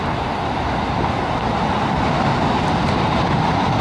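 Heavy surf breaking and churning against black lava rocks, a steady rush of wave noise that swells slightly toward the end.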